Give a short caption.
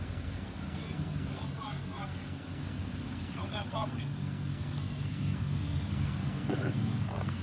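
A police car's engine running close by, a steady low rumble.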